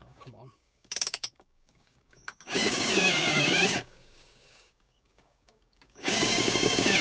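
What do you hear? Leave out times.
Ryobi cordless drill with a step drill bit boring a hole through the plastic dashboard panel.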